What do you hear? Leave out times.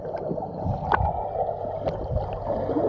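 Swimming-pool water sloshing and gurgling, picked up by a GoPro Hero 6 as it moves underwater and back up to the surface, muffled while submerged, with several louder splashes at irregular moments.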